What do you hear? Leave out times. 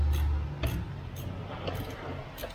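A motor vehicle engine rumbling low and steady.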